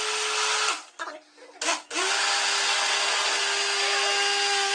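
National electric blender motor running with a steady whine, creaming ghee and powdered sugar in its jar. It is switched off about a second in, gives one short burst about two seconds in, then comes back on, rising in pitch as it spins up, and cuts off near the end.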